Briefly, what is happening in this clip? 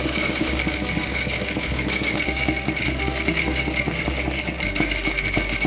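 Domestic electric sewing machine running steadily, its needle stitching rapidly through fabric stretched in an embroidery hoop, filling a motif with free-motion satin stitch.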